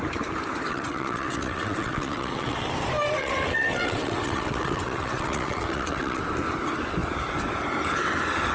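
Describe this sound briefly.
Road traffic going past.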